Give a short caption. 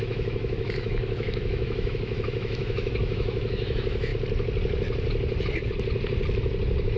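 A steady idling engine drone, with a few faint clicks over it.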